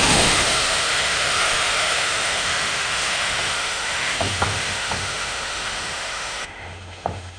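Mashed bathua and methi greens poured into hot oil tempered with whole dried red chillies in a non-stick kadai and stirred with a wooden spatula. A loud sizzle starts at once and slowly dies down, dropping off sharply near the end, with a few light spatula knocks against the pan.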